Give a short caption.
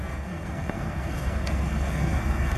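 Class 37 diesel locomotive's English Electric V12 engine running as the locomotive moves along the line, a steady low rumble with a held tone that changes pitch.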